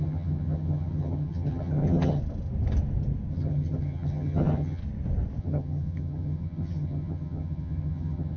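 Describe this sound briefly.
Cabin running noise of an Elizabeth line Class 345 electric train at speed: a steady low rumble with faint steady tones.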